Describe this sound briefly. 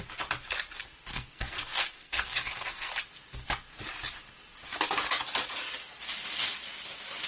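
A 2017-18 Panini Donruss Optic basketball hobby box being opened by hand and its foil-wrapped card packs pulled out and set down in stacks: irregular rustling, scraping and clicking of cardboard and pack wrappers.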